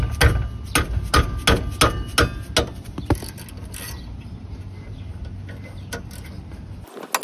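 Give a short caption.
Ratchet and socket loosening a 17 mm rear brake caliper bracket bolt.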